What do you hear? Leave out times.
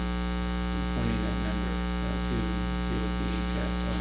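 Steady electrical mains hum with its stack of overtones throughout, fairly loud. Faint, indistinct low voices come and go underneath.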